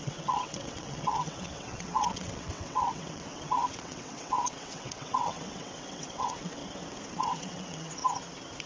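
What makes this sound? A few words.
animal call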